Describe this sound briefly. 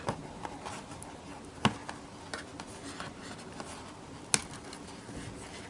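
Scattered small clicks, taps and scratches of a precision screwdriver tip and fingers prying a sticky adhesive strip off the bottom of a laptop case.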